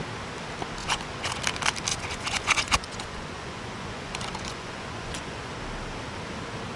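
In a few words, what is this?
rain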